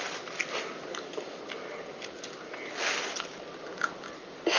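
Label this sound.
chewing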